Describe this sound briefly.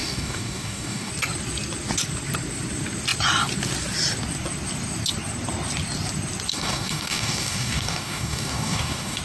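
Scattered sharp clicks and light rustling from hands handling red dragon fruit on the cactus stems, over a faint outdoor background.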